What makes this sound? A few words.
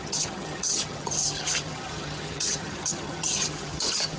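wok stirring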